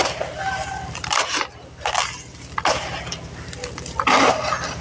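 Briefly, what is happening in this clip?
Dry mud balls crushed and crumbled by hand into loose powdery dirt: many sharp crunches and crackles, with a few longer hissing stretches as the powder is rubbed and stirred.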